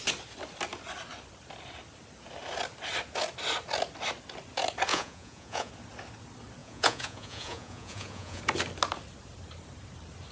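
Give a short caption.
Small pointed scissors snipping scored cardstock, quiet, in several runs of quick short snips with pauses between, trimming angled tabs at the corners of a box template.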